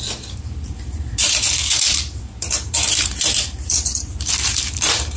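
Loose metal costume jewelry clinking and jingling against a marble tabletop as pieces are shifted through a pile, in about half a dozen short jingles.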